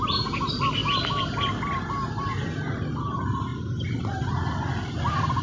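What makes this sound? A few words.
bird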